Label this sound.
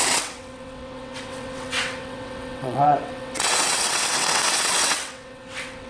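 MIG welder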